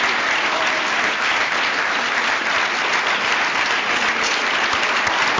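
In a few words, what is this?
crowd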